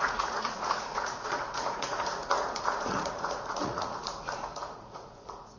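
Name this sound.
applause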